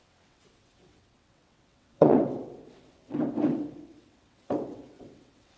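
Stainless steel basin knocked three times, about a second apart, as gloved hands turn chili-coated goose pieces in it; each knock rings briefly. The knocks begin about two seconds in.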